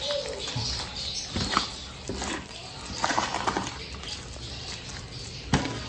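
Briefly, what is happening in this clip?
A hand squishing and kneading a wet, gritty beak-stone mix of clay, bird sand with shell grit and charcoal, and soda water in a plastic bowl. It comes as irregular squelches and gritty scrapes.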